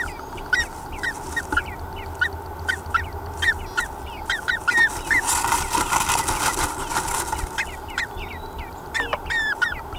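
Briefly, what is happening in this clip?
Bluebird moving about inside a wooden nest box, rustling the twig nest and brushing the walls with its wings.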